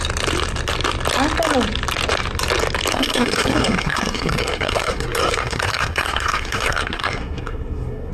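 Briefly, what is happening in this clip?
An iced latte with whipped cream being stirred in a glass measuring cup.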